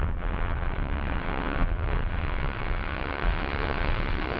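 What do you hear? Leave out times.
Boeing E-3A Sentry's four Pratt & Whitney TF33 turbofans at takeoff power.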